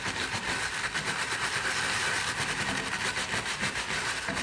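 Stiff palmyra-fibre brush scrubbing back and forth over a CNC-routed wood carving, a quick steady scratching to clear the fuzz left at the base of the carved detail.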